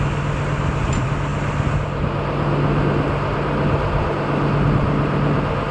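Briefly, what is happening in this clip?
Engine idling steadily, an even machine drone.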